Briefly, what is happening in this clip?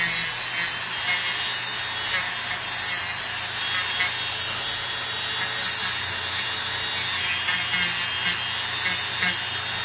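Handheld electric rotary tool running steadily, its bit grinding down toenails, with a steady high whine.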